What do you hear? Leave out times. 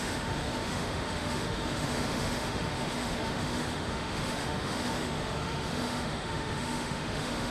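Small electric RC foam plane's motor and propeller running at a steady cruise, heard through its onboard camera, with steady hum tones under a rushing noise.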